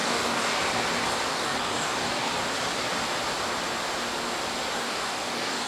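A steady, even hiss with a faint low hum under it and no distinct events.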